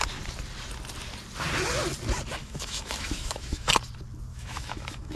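Canvas drawstring bag rustling as things are handled and packed inside it, with a couple of sharp clicks from the contents.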